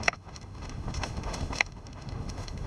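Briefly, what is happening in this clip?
Mountain bike riding down a dirt singletrack, heard from the rider: wind rumble on the microphone and tyre noise over the trail. The bike rattles and clicks over the bumps.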